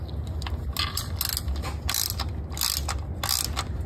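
Socket ratchet clicking through about six short strokes, starting about half a second in and repeating every two-thirds of a second or so: the drain plug of a Chevy Volt's electric drive unit being run back in after a fluid change.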